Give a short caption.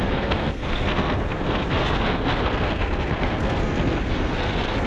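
Wind buffeting the microphone over the continuous crunch and rumble of mountain bike tyres rolling on a gravel track.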